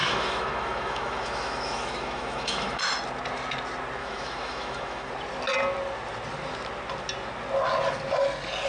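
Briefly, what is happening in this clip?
Utensils on an enamelled cast-iron pan of cream sauce: three sharp knocks.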